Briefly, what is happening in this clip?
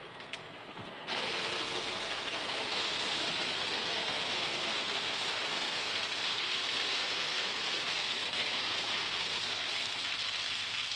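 A couple of sharp knocks.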